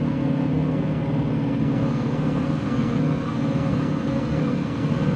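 Craftsman Atlas metal lathe running steadily under power, its motor and drive humming while the tool takes a deeper cut in a 1018 mild steel bar held close to the chuck. The tool sits on a solid tool post in place of the compound rest, and the machinist hears the cutting vibration as coming from the workpiece, not the tool post.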